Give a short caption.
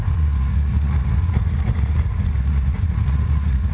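Engine of a small off-road vehicle running steadily at an even speed along a snowy trail, heard close up from a camera mounted on the vehicle.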